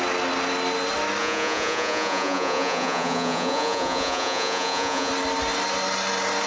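Dirt Devil Endura Max upright vacuum cleaner running while pushed over carpet: a steady motor whine over airflow hiss, its pitch dipping slightly a few times.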